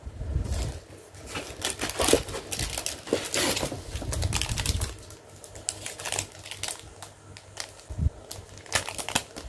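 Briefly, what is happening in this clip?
Clear plastic packaging crinkling in irregular bursts as hands handle and turn a wrapped toy, with soft low bumps of things being set on the table.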